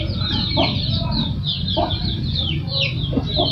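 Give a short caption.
Many birds chirping without a break in quick, high, falling peeps, with scattered light splashes of water as a small child plays in a basin.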